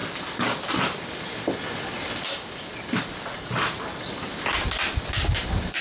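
Scattered knocks, clicks and light clatter of workshop gear being handled, with a cluster of dull thumps about five seconds in, as high-voltage test equipment is set up.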